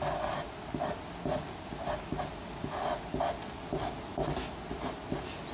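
Coloured pencil scratching on paper in faint, short strokes, about two a second, drawing thin branch lines.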